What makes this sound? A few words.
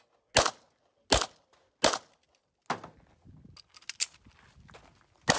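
pistol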